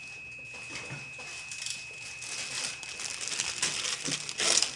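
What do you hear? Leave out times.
Clear plastic bag crinkling and rustling as it is opened and the plastic sprues inside are handled, with a few louder crinkles.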